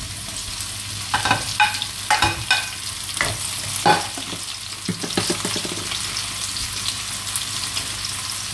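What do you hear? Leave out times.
Chopped tomatoes and onions frying in olive oil in a wok.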